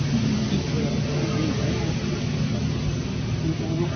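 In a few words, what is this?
hum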